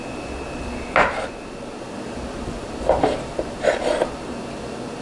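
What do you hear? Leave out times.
Chef's knife slicing through smoked sausage and knocking on a wooden cutting board. There are several separate cuts.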